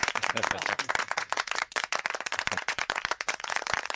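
A small group of people applauding: many hand claps overlapping in a dense, irregular patter.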